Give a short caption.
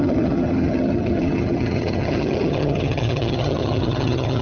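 Pickup truck engines running with a steady low rumble.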